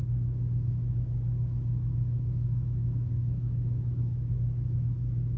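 Steady low hum with faint hiss: the sanctuary's background room tone, with no event standing out.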